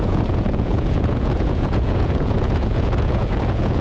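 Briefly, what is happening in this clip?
Steady wind rush on the microphone, mixed with the road and engine noise of a Honda Gold Wing motorcycle cruising at motorway speed.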